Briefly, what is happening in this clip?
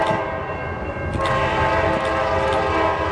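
CSX freight locomotive's multi-note air horn sounding a long series of blasts for the grade crossing, mostly long with a few short ones, over the low rumble of the diesel locomotive.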